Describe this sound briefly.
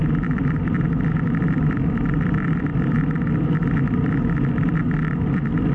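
Steady, loud wind rushing over a Garmin VIRB action camera's microphone on a moving bicycle.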